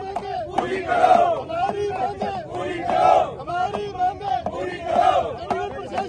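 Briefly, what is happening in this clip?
A crowd of men shouting protest slogans together, in repeated rhythmic phrases.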